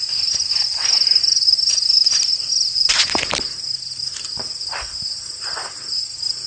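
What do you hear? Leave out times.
Crickets chirring in a steady high-pitched drone.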